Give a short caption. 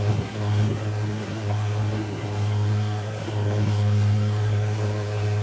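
Twin outboard motors on a catamaran towboat throttling up to pull a 57-foot yacht on a tow line.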